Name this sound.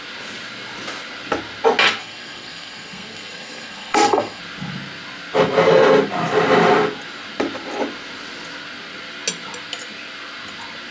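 fishing lures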